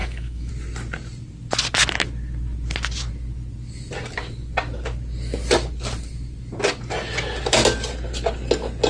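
Scattered clicks, knocks and light metallic clinks from hands working the metal lamp module out of a DLP projector's lamp bay, with one louder knock past the middle.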